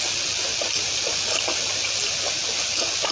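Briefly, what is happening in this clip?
Close-up chewing and mouth sounds of someone eating rice, chapati and vegetable curries by hand: irregular wet smacks and clicks, a few louder than the rest, over a low steady hiss.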